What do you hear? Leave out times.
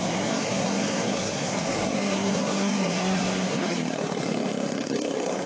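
Kolm EZ 65 four-stroke petrol engine in a large RC model warbird, running steadily on the ground at a fast idle with its propeller turning.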